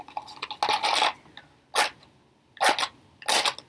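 A match struck repeatedly against its box, giving about four short rasps a second or so apart without catching; the strike near the end is the loudest.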